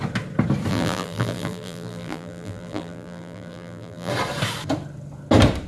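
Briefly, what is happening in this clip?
A metal baking tray clattering and scraping as it is slid onto the oven's rack runners.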